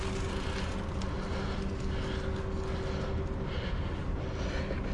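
Mountain bike rolling along a dirt singletrack: tyre rumble on the trail and wind on the microphone, with small clicks and rattles from the bike and a steady hum throughout.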